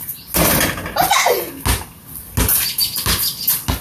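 A basketball shot striking the portable hoop about half a second in, a louder impact that fades over about a second. Then the ball bounces on a concrete driveway four times, about 0.7 s apart.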